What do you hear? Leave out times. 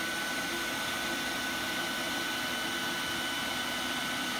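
CNC router cutting a SIP panel: the spindle holds a steady high whine over a constant rushing noise from the cut and the dust extraction.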